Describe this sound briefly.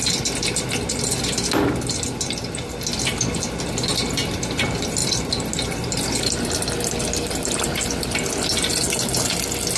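Chicken frying in a pot of hot oil: a steady crackling sizzle of many small pops.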